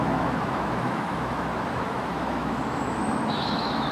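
Steady rumble of road traffic, with a few short bird chirps near the end.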